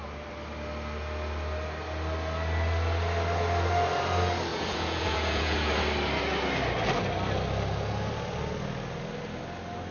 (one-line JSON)
{"title": "Klecany, Česká republika - Klecany Veteran Rallye", "date": "2007-06-08 08:59:00", "description": "Tens of shiny old cars with two-stroke engine trying to climb a hill. Shortened recording of several of them.\njiri lindovsky", "latitude": "50.18", "longitude": "14.41", "altitude": "256", "timezone": "Europe/Prague"}